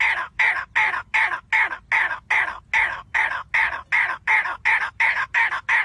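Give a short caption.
A man imitating the grey partridge's (teetar's) territorial call by voice, the call a breeding bird gives to warn off another grey partridge from its territory. A couple of single calls.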